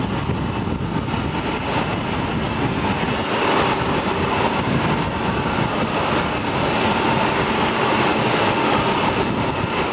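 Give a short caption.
Lockheed Martin F-22 Raptor's twin Pratt & Whitney F119 turbofans running at taxi power as the jet rolls along the taxiway: a steady jet rumble with a thin, steady whine over it.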